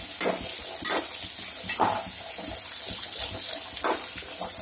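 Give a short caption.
Small onions sizzling as they fry in hot gingelly (sesame) oil with mustard seeds and dried chillies, a steady frying hiss while they are stirred, with about six sharp, irregular clicks of the spoon against the pan.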